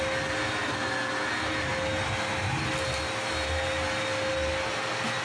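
Upright vacuum cleaner running steadily, a constant pitched hum over the rush of air.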